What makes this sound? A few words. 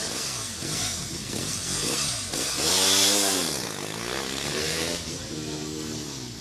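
motorcycle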